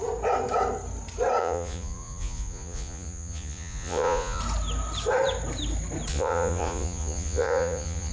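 A small dog barking, about six or seven short barks spaced roughly a second apart.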